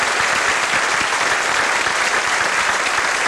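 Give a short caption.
Theatre audience applauding, a loud, steady wash of clapping.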